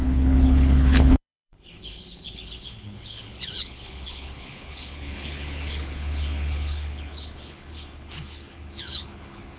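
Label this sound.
bird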